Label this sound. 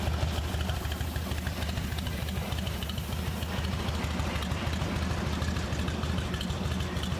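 motorcycle engine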